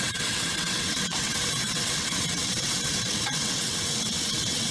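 Gas stove burner burning low under a lidded pot, a steady hiss, with a couple of faint ticks.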